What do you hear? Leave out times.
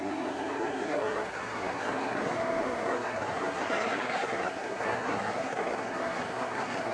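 Motorcycle engine running under way, with wind noise on the microphone.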